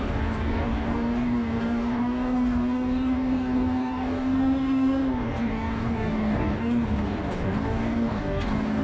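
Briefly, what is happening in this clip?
Rally car engine heard from inside the cabin, held at high revs along a gravel stage, its note dipping briefly several times, with a constant rumble of tyres on gravel underneath.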